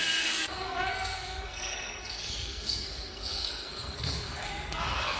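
Basketball game sound in an indoor arena: a ball bouncing on the court with voices from players and crowd. The sound drops sharply at an edit cut about a second in.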